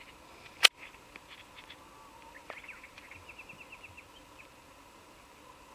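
Birds chirping in the background, with a fast trill of about a dozen short, evenly spaced notes around the middle. A single sharp click just over half a second in is the loudest sound.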